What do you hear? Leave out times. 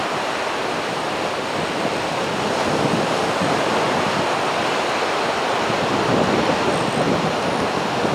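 Heavy surf: rough sea waves breaking in rows and washing up a beach as a continuous rushing noise.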